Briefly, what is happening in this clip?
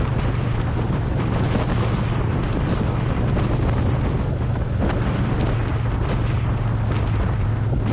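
Motorcycle engine running steadily at road speed, a constant low drone under heavy wind noise on the microphone.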